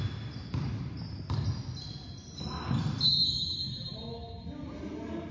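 A basketball bouncing on a gym court amid the squeak of players' sneakers, with one loud, high squeal lasting about a second about three seconds in.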